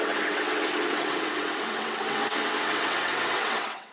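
Jeep Wrangler rolling slowly on gravel, its engine running at low speed with tyres crunching, then stopping; the engine note shifts about two seconds in and cuts off near the end as the engine is switched off.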